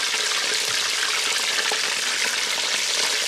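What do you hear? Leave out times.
Pieces of seasoned fish deep-frying in a pot of hot oil: a dense, steady sizzle with fine crackling.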